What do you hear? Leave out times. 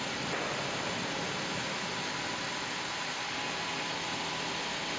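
FİMAKSAN hydraulic vertical band saw and automatic log carriage running while sawing timber: a loud, steady, even noise with a faint whine.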